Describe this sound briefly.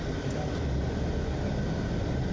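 Low, steady rumble of a motor vehicle's engine.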